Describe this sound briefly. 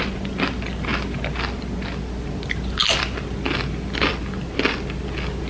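Queso-dipped tortilla chip being chewed close to the microphone.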